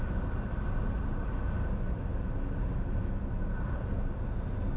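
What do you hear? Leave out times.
Volvo semi truck driving at a steady pace: a low, even engine drone with road and tyre noise and a faint steady high whine.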